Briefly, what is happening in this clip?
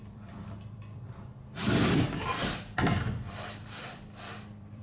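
Beetleweight (3-pound) combat robot driving about a wooden tabletop: repeated thunks, knocks and clattering as its metal shell and arm bang against the boards and aluminium cans.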